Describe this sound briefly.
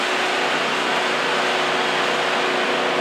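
Fire engines and their pumps running steadily, a loud mechanical drone with several steady engine tones.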